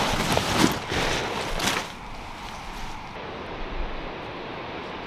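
A nylon tent fly rustling and flapping as it is shaken out, with two louder swishes in the first two seconds. It then gives way to a quieter, steady hiss of outdoor air.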